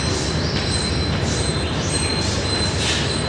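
Chalk drawing short strokes on a blackboard, faint against a steady background hiss and hum with a thin high whine.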